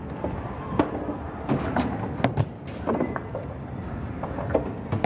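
Hard balls of a skee-ball style alley game rolling up the lane and clacking into the scoring rings and return tray: about ten irregular sharp knocks over a steady rumbling arcade din.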